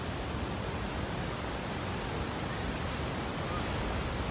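Loud, steady rush of the flooded Balganga river's muddy torrent in spate.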